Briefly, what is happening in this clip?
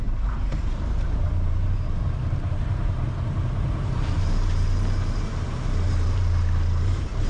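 Tractor-trailer truck's diesel engine running as the truck manoeuvres slowly, heard from inside the cab.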